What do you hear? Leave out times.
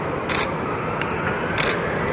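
Steady rushing engine noise of a twin-engine widebody jet airliner on low final approach.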